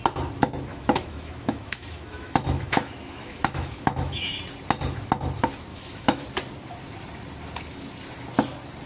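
Large butcher's knife cutting goat meat on a wooden tree-trunk chopping block, the blade knocking against the wood in sharp, irregular strikes, one to three a second.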